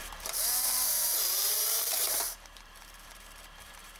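A click, then a small electric motor in a vintage handheld gadget whirs for about two seconds, its pitch sinking partway through, and stops with a short clatter.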